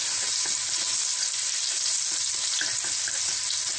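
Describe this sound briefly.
Sliced shallots sizzling steadily in hot oil in a metal wok, with light scrapes and ticks of a spatula stirring them.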